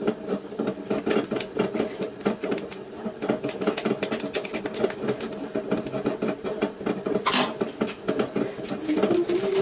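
Plastic seasoning sachets crinkling and crackling as they are handled and torn open, with many small crackles and one sharp snap about three-quarters of the way through.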